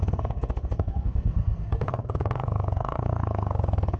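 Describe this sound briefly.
Royal Enfield Classic 350 Reborn's single-cylinder engine running through its stock silencer with a free-flow C-bend pipe and no catalytic converter.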